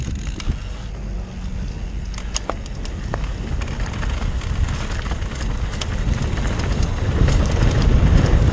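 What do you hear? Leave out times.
Wind buffeting the camera's microphone, growing steadily louder as a mountain bike gathers speed downhill, over a rumble of tyres rolling on a gravel trail. Scattered sharp clicks and rattles from stones and the bike run through it.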